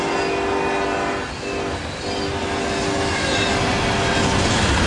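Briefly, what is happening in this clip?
Freight train led by an EMD SD70ACe locomotive sounding its horn in several blasts as it approaches and passes.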